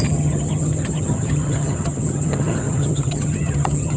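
Insects trilling in one steady, unbroken high-pitched tone, with a few faint bird chirps in the second half and a sharp click just after the start.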